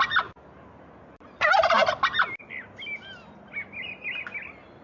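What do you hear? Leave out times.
Turkey tom gobbling.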